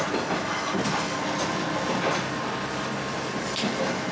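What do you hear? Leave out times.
KiHa 110 diesel railcar running along the track, with engine and wheel-on-rail noise heard from inside the cab.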